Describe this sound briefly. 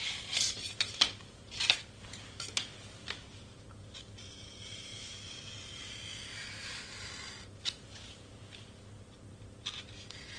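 Pink Excel Blades craft knife slicing through thick cardstock on a cutting mat: a steady scratchy rasp as the blade is drawn along the line.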